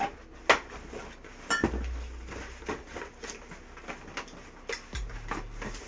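Glass beer bottles clinking and knocking together as a six-pack is handled and pulled out: a run of irregular sharp clinks, one ringing briefly about two seconds in.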